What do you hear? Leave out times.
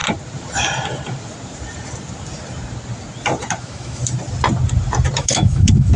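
Small metal clicks and clinks of hand tools and fittings being handled at the AC lines beside a car's compressor.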